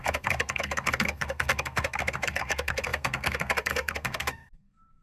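Rapid typing on a computer keyboard, a fast run of key clicks that stops abruptly near the end.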